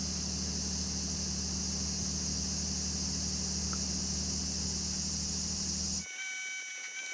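A steady low mechanical hum under a continuous high-pitched drone, both cutting off abruptly near the end.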